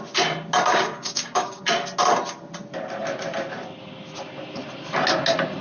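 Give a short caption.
Metal clicks and clanks as a steel rod is clamped in a three-jaw lathe chuck with the chuck key.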